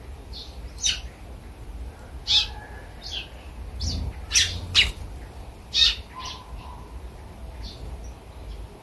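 Small songbirds chirping around a seed feeder: about ten short, high chirps scattered through, the loudest in the middle, over a faint low background rumble.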